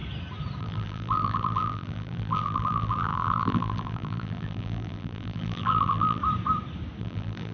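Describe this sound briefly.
Zebra doves (perkutut) cooing.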